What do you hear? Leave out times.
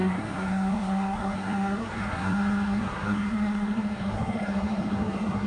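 Car engine heard from inside the cabin while being driven on a race track: a steady droning note whose pitch sags slowly.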